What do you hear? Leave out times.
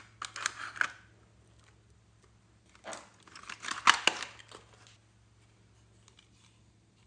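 Small plastic spatula scraping pressed glitter eyeshadow out of the wells of a plastic toy makeup palette.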